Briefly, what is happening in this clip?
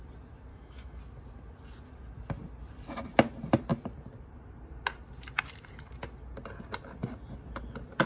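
Scattered plastic clicks and knocks from handling a Sony TCM-450 cassette corder: its cassette door shutting and the unit being set down on and picked up from a wooden desk.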